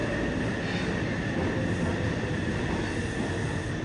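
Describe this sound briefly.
Yokohama Municipal Subway 3000R-series train with a Mitsubishi IGBT-VVVF inverter pulling into an underground station and braking.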